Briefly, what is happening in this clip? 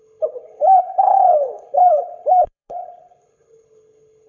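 Spotted dove (tekukur) cooing.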